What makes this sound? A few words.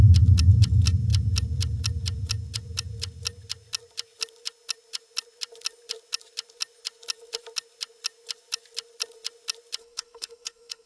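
ticking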